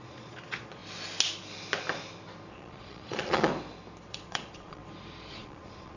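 Marker pens being capped, set down and picked up: a few sharp clicks and taps, with a short rustle about three and a half seconds in.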